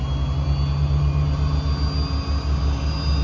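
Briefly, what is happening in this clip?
Cirrus SF-50 Vision Jet's Williams FJ33 turbofan being dry motored on its starter, with fuel and ignition off, during a fresh-water compressor rinse. A steady rumble runs under a high whine that rises slowly as the engine spools up, heard from inside the cockpit.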